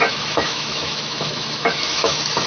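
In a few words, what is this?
frying food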